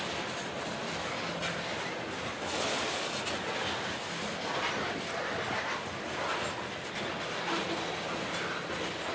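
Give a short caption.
Freight train cars rolling past at close range: steel wheels clicking over the rail joints over a steady, loud rumble of the train.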